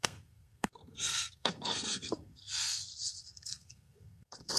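Scraping and rustling as plastic toy figures and a small knitted fabric mattress are handled and moved on a dollhouse set. A couple of sharp clicks come near the start, then several short rustling scrapes.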